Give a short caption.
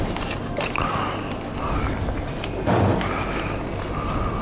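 Four dull thumps over a steady low hum.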